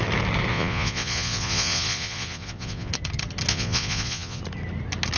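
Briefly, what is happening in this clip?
Dry popcorn kernels poured from a plastic bag into a small non-stick saucepan with a little oil in it.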